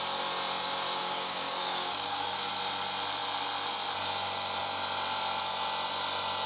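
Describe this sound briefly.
A triangle file rasps along a steel screw thread in about nine separate strokes.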